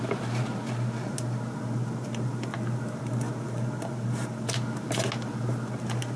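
Scissors cutting slowly through the sealed foil edge of a trading-card pack: sparse faint clicks and snips, with a couple of louder snips about five seconds in, over a faint low hum.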